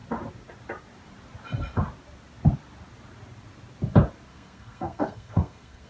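Scattered soft knocks and thumps, about nine, irregularly spaced, from a person moving about and handling things.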